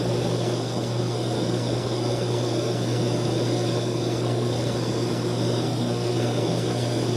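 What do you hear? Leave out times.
12-inch Craftsman (Atlas-built) metal lathe running with a cutoff tool parting off a round blank.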